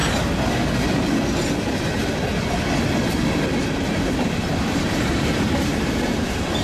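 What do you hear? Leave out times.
Freight train's covered hopper cars rolling past: a steady rumble of steel wheels on rail, with occasional clicks as the wheels cross rail joints.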